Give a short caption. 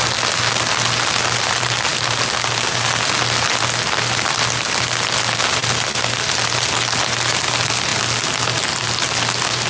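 Rain pouring steadily: a dense, even hiss dotted with countless individual drop taps.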